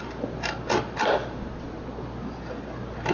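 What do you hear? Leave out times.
Carving knife paring walnut at the base of a stool leg: a series of short cutting strokes at irregular intervals.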